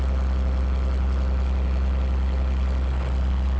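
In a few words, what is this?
water pump engine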